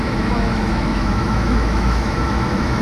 Stadtkern, Essen, Deutschland - essen, dellbrügge, ventialtion
An einem Gebäude auf dem Bürgersteig. Der Klang einer Ventilation die aus einem Rohr in der Gebäude Wand kommt. Im Hintergrund Fussgänger und einzelne Fahrzeuge.
At a building on the pavement. The sound of a ventialation coming out of the building wall. In the background passing by passengers and cars.
Projekt - Stadtklang//: Hörorte - topographic field recordings and social ambiences